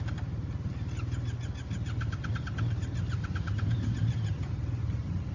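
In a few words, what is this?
scooter engine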